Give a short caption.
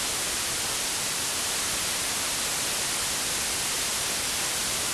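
Loud, steady static hiss, brightest in the treble, with no other sound rising above it.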